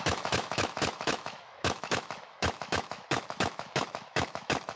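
Semi-automatic pistol firing hollow-point rounds in rapid succession, more than twenty sharp shots at about four to five a second, with one short pause about one and a half seconds in.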